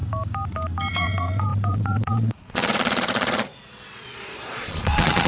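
A heavy engine drone with a quick run of telephone keypad beeps over it stops suddenly at about two and a half seconds. About a second-long burst of rapid machine-gun fire follows, and rapid low thuds begin near the end.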